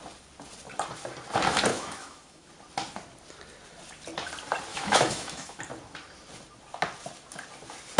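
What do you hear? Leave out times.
Blue-and-gold macaw bathing in a bucket of water.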